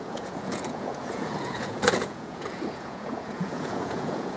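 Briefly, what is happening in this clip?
Traxxas TRX-4 RC rock crawler clambering over concrete slabs, its tyres and chassis knocking sharply against the concrete now and then, over a steady wash of lake waves.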